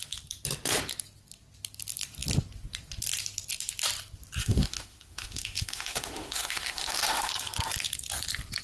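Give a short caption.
Foil-lined plastic candy wrapper being crinkled and torn open by hand: irregular sharp crackles.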